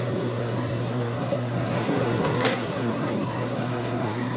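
Steady electric motor hum, a low even tone. A short, light handling sound comes about two and a half seconds in.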